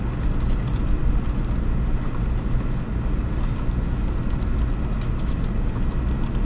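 Typing on a computer keyboard: irregular runs of key clicks over a low steady hum.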